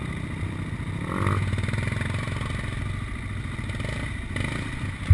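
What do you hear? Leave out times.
Enduro dirt bike engine running and revving up and down while riding a rough trail.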